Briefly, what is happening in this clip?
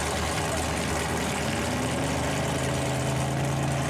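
Supercharged LQ4 V8 of a giant mud-bogging Jeep running.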